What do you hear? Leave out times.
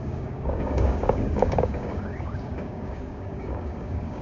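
Cabin sound of a double-decker bus under way: a steady low engine and road rumble.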